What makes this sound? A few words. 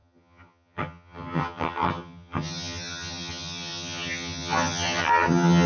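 pouring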